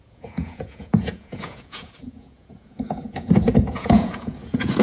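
Handling noise on a wooden workbench: a drilled wooden knife handle scale and small brass parts being picked up and set down, a scatter of light taps and clicks with rustling, and two sharper knocks in the second half.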